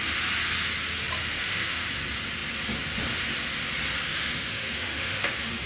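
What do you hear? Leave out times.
Steady rushing noise of a train in motion heard from on board: wheels rolling on the rails and air rushing past.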